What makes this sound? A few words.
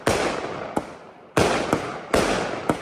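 firework cake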